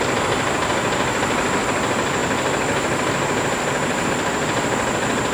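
Steady background hiss with a constant high-pitched tone above it, unchanging throughout and with no distinct events.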